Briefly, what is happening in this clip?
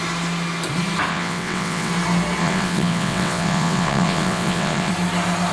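Coffee machine running with a steady, low motor hum.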